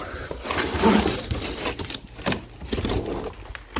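Crumpled brown kraft packing paper rustling and crinkling in a cardboard box as a hand digs through it, in irregular bursts.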